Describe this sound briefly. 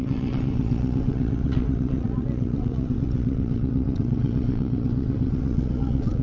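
Diesel engine of a river passenger launch running steadily: a loud, even drone with a rapid throb.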